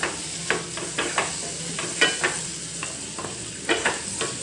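Marinated paneer cubes sizzling as they are tipped from a glass bowl into a hot steel kadai where onions are frying in butter and oil. Many light, irregular clicks and scrapes run over a steady sizzle.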